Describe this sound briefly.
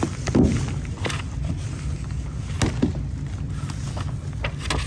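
A hardcover book is handled on a wooden shelf.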